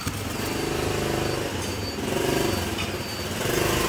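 A motor vehicle engine running steadily, its low hum swelling slightly a little past the middle.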